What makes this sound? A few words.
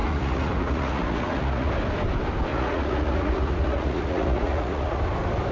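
jet aircraft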